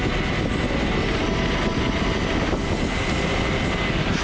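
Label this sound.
motorcycle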